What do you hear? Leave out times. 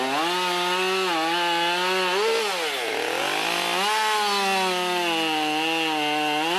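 Petrol chainsaw cutting into a redwood log, its engine pitch rising and falling again and again as the carver works the cut.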